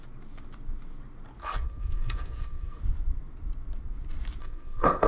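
Trading card and plastic card holder being handled: light plastic clicks and rubbing as the card is slid into the holder, with two sharper clicks near the end.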